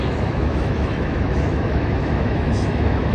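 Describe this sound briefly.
Steady, even outdoor harbour background noise, a low rumble with no distinct events.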